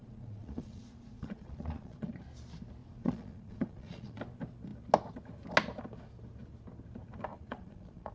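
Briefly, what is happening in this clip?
Hands working a wiring connector and wire up through a hole in a motorcycle's plastic under-seat panel: scattered clicks, taps and rubbing of wire on plastic.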